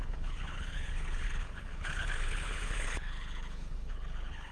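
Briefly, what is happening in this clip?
Electric RC car drivetrain, a brushed RC4WD 45-turn motor and its gears, whining in surges that rise and fall with the throttle over a steady low rumble.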